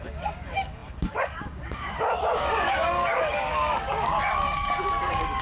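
Several people shouting and calling out across an open field, with one long drawn-out yell near the end; two sharp thumps come a little over a second in.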